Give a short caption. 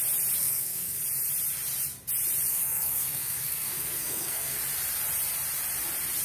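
Compressed-air paint spray gun hissing steadily as it sprays paint onto a car body.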